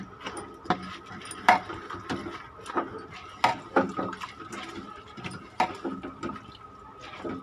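A spatula stirring and scraping soaked rice, dal and vegetables in a metal pressure cooker: irregular knocks and scrapes against the pot, with a wet, squelchy mixing sound.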